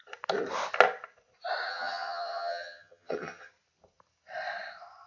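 A voice making drawn-out wordless sounds, twice, with a sharp knock of a plastic toy figure set down on the floor about a second in.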